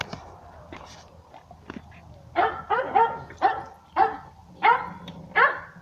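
A dog barking: a run of six short barks, about two a second, starting a little under two and a half seconds in.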